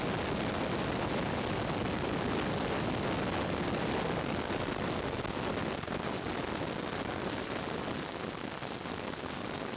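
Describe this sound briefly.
Loud, steady rush of a vehicle running at speed, with heavy wind noise on the microphone.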